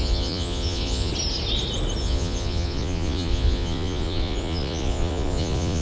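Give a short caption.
A chorus of birds chirping and trilling without a break, many calls overlapping.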